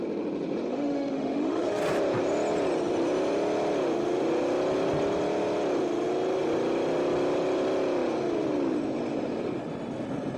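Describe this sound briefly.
Simulated engine sound from an Associated ESS-One sound unit aboard a Tamiya Lunch Box RC truck.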